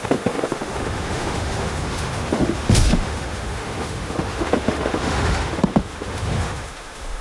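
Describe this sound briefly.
Rainstorm.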